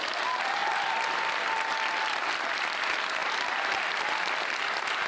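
Audience applauding steadily, with dense clapping, at the end of a school string orchestra's performance.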